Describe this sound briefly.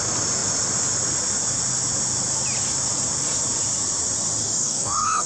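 Outdoor ambience: a steady high hiss.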